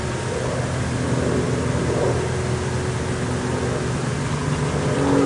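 Cessna 172S Skyhawk SP's four-cylinder piston engine and propeller droning steadily, low-pitched, as the plane climbs away after take-off.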